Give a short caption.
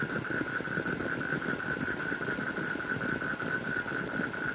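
Steady heavy rain falling.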